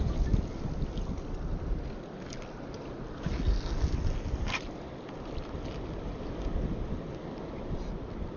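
Wind buffeting the microphone over the wash of the sea around a small fishing boat, a steady low rumble with one louder rush of noise about three and a half seconds in.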